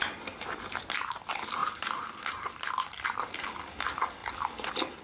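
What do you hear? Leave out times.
Close-miked biting and wet chewing of sauced grilled chicken skewer meat, with many small mouth clicks and smacks.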